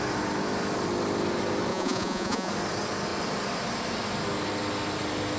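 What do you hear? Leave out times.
Wood-Mizer LT70 Wide band sawmill running steadily: its engine hums continuously.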